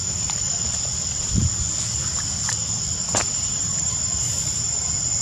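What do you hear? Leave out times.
Steady high-pitched drone of insects over a low background rumble, with a few brief knocks.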